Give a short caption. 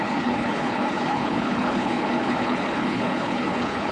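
Small fan inside a 110-volt quartz tower space heater running steadily: an even whir with a faint hum in it.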